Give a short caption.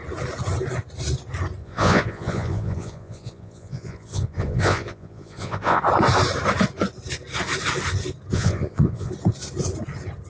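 Hands crushing and crumbling soft blocks of dyed powder, making irregular crunches and gritty scrapes.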